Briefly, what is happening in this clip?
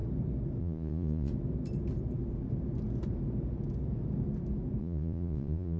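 Steady cabin noise of a Boeing 787-9 in flight, heard inside the cabin by the wing: the drone of its GEnx-1B turbofan engines and the rush of airflow, over a steady low hum.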